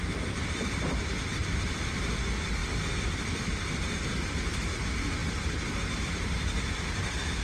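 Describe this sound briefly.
Hankyu 1300 series electric train running steadily, heard from the driver's cab: a continuous low rumble of wheels on rail with a faint steady whine.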